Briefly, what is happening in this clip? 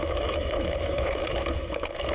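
Mountain bike descending a rough dirt singletrack, heard from the handlebars: a steady rush of wind and tyre noise with frequent knocks and rattles as the bike bounces over bumps.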